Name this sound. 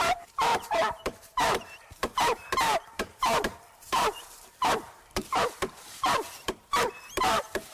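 dog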